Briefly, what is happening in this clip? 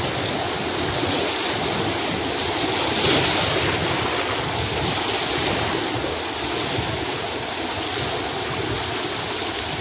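Fast-flowing river water rushing steadily over rapids.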